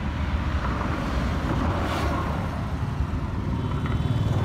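Motorcycle engine running while riding along a highway, a low steady hum.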